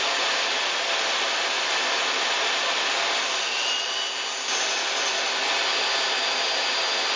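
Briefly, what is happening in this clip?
Portable jobsite table saw running at full speed while a board is ripped through the blade: a steady high whine with the rasp of the cut.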